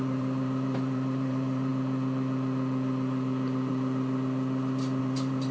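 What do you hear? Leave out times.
Steady electrical hum of a pulse-driven magnet rotor and its drive coils running.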